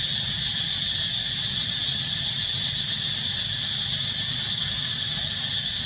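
Steady, high-pitched insect chorus with no breaks, over a low, even rumble.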